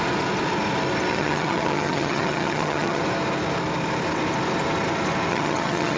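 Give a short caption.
Kubota rice combine harvester's diesel engine running steadily as the machine crawls on its tracks.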